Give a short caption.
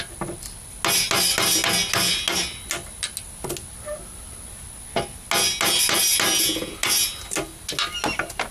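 Wooden mallet striking a chisel to split out the waste blocks between saw cuts in an ash spoon blank held in a vise.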